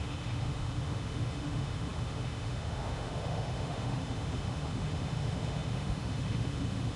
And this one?
Soundscapes > Nature
Mill St ambience and beaming full moon 08/19/2024
Night moon ambience
moon, ambience